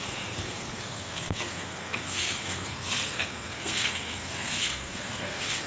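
Steady high-pitched insect chirring, with one sharp click about a second in and faint scratchy rustles later on.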